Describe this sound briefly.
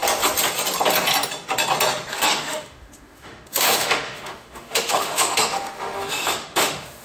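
Electric arc welding on steel.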